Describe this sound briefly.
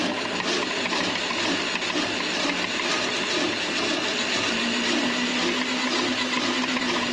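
Electric drain-cleaning machine running steadily to clear a grease-clogged kitchen drain line.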